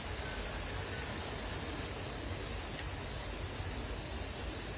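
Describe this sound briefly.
Summer cicadas droning: a steady, high-pitched hiss that never changes or breaks, over a faint low rumble.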